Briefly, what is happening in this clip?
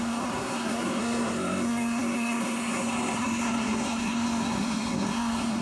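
Small engine of a walk-behind double-drum roller running steadily as it compacts graded soil, a constant-pitched drone that holds level throughout.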